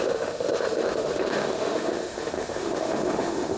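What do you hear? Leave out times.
Coke poured from a can into a plastic tumbler: a thin stream running into the cup while the carbonated soda fizzes and crackles with many tiny bubble pops, getting gradually quieter.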